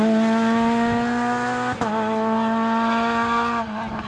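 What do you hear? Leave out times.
Renault Clio R3 rally car's engine revving hard and climbing through a series of upshifts, the pitch rising and dropping back with each gear change, over several separate passes.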